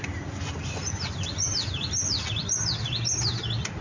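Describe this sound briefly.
A bird calling faintly.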